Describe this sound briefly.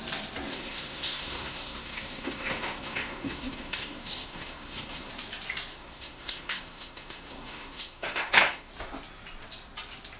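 Kitchen utensils and dishes clattering in scattered clicks and knocks.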